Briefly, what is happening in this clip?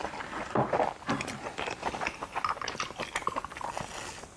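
Close-miked chewing and wet mouth smacks of a person eating noodles topped with crayfish tails, in many short irregular smacks.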